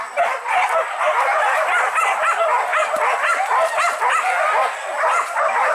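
A pack of hunting dogs barking and yelping in a continuous, overlapping chorus while in pursuit of wild boar.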